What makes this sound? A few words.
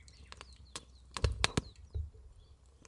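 wood fire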